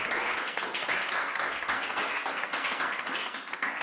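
Audience applauding, a dense patter of hand claps that dies away at the very end.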